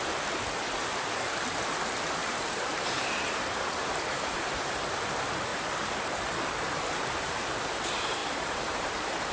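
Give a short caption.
Steady rushing of a mountain river, an even hiss of flowing water.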